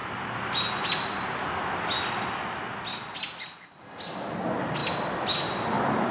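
Bird giving a dozen or so short, high-pitched chirps, some in quick pairs, over a rushing background noise that swells and fades.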